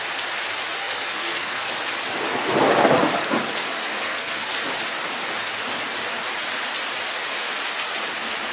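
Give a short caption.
Steady rain falling on leaves, with two short claps of thunder.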